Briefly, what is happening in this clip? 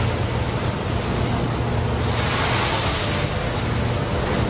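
Storm at sea: wind buffeting the microphone and heavy waves crashing, over the steady low drone of a boat's engine.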